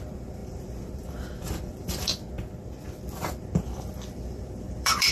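Butter knife spreading garlic butter over halved bread, with soft scraping strokes across the crumb. Near the end come two sharp clicks close together, the loudest sounds.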